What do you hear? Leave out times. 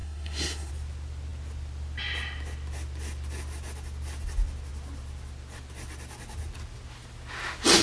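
Graphite pencil shading quickly back and forth on sketchbook paper, a light scratchy rubbing, over a steady low hum.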